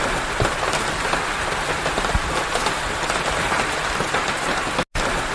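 Steady rain patter with scattered sharp drop ticks, starting abruptly, cutting out for a moment about four and a half seconds in and stopping just before the end.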